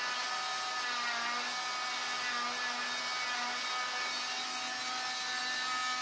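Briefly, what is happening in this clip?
Electric oscillating cast saw cutting through a fiberglass cast: a steady motor whine with a high hiss, its pitch dipping briefly again and again as the blade bites into the cast.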